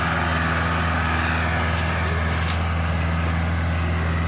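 Mahindra 575 tractor's four-cylinder diesel engine running steadily under load, pulling a heavily loaded sugarcane trolley.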